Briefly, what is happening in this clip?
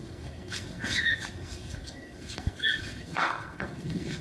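Footsteps on a tiled floor, irregular.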